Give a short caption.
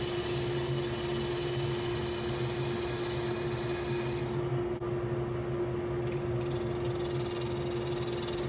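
PSI Turncrafter wood lathe running with a steady hum while a turning tool cuts into a spinning black walnut blank with a continuous hiss.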